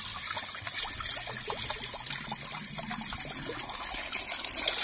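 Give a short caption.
Water running steadily from a pipe spout in a stone wall, pouring into a clay jug and splashing over it as the jug is filled.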